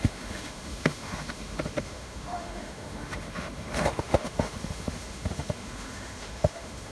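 A dozen or so sharp, irregularly spaced clicks and knocks, bunched together about halfway through, over a low steady background, with faint voices.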